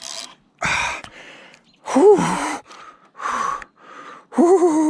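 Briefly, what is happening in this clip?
A man's gasps, groans and breathy exclamations ('oh', 'whew') as he fights a large salmon on a spinning rod.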